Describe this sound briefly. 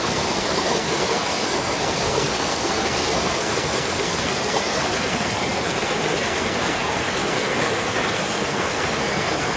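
Mountain stream rushing over rocks.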